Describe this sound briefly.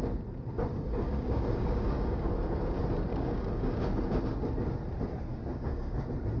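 Heritage W-class tram running along street track, heard from inside the driver's cab: a steady low rumble of wheels and running gear on the rails.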